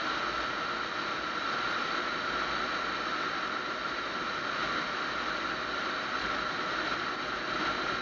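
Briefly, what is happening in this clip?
Steady wind rush and the running drone of a Yamaha FZ-09's three-cylinder engine while riding at a steady road speed.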